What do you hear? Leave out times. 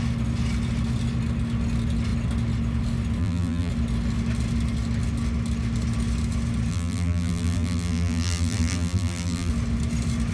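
Diesel-electric locomotive running steadily at line speed, heard from inside its cab: a loud, even engine drone with a strong low hum, over the noise of wheels on track.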